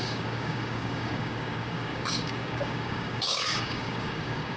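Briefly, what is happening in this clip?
Steady car road and engine noise heard inside the cabin while driving at speed.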